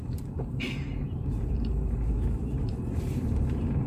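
Steady low rumble of a car driving, heard from inside the cabin, with a few faint ticks.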